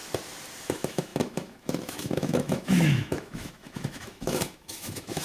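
Expanded polystyrene packing block squeaking and creaking as it is gripped and pulled free of a cardboard box, with a quick run of sharp creaks and scrapes and a short falling squeal about two and a half seconds in.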